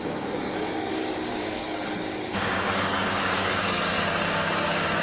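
Small model-aircraft engine running steadily. It comes in louder, with an even hum, at a cut about two and a half seconds in; before that only a fainter, rougher noise is heard.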